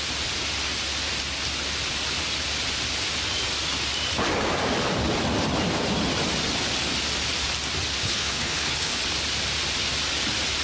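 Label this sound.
thunderstorm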